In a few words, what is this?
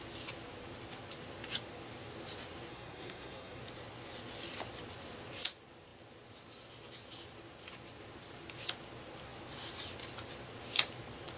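playing cards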